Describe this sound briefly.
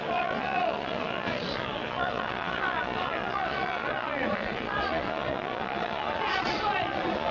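Boxing arena crowd: many voices talking and shouting over one another in a steady din.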